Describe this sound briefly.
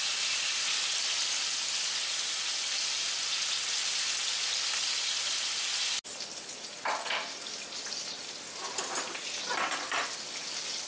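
Chicken frying in hot shortening in a cast iron skillet.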